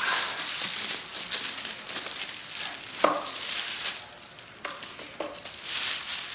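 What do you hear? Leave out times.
Protective plastic wrap crinkling and rustling as it is pulled off a hoverboard.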